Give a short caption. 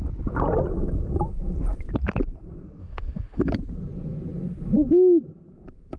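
Underwater sound from a freedive in a river: a muffled rumble of moving water with scattered knocks and clicks of rocks and handling.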